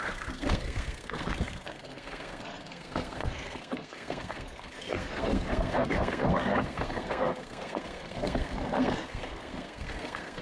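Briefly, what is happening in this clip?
Mountain bike rolling down a rocky dirt trail.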